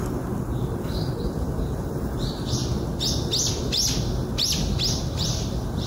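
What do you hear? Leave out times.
A small bird chirping.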